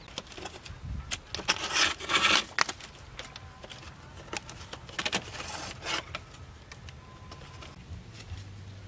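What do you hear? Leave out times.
Split bamboo slats clattering and scraping against each other and a wooden pole frame as they are laid across it by hand. The sounds come in scattered bursts.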